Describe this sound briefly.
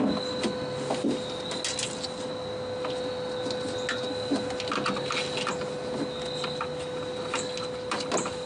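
Rustling and scraping from wiring in plastic loom being worked by hand through a truck's engine bay.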